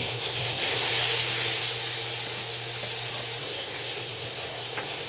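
Pork pieces sizzling in a hot cast-iron skillet with hot chili sauce just added; the sizzle swells about a second in. In the second half a spatula stirs the meat in the pan, with a few light taps.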